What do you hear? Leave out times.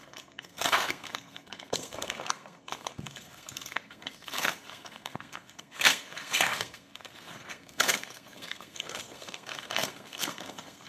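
Brown paper courier bag being crumpled and torn open by hand.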